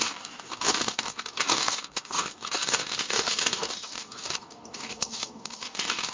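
Clear plastic packaging crinkling and rustling in irregular bursts as a strip of small bags of diamond-painting drills is handled and unwrapped.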